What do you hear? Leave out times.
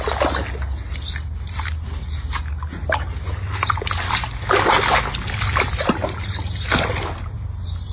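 Warthog wallowing in a shallow mud puddle.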